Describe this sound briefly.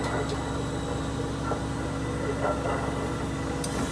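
KATO MR-350R rough-terrain crane's engine and hydraulic winch running with a steady drone, heard from inside the operator's cab, with a few faint ticks.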